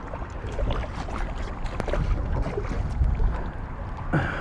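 Hooked striped bass splashing and thrashing at the water's surface beside the boat as it is brought in, with scattered sharp splashes over a steady low rumble.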